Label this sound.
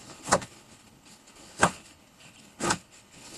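knife on wood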